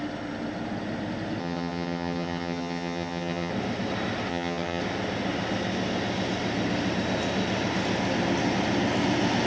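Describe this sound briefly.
British Rail Class 56 diesel locomotive, with its Ruston-Paxman V16 engine, running past at the head of a freight of tank wagons.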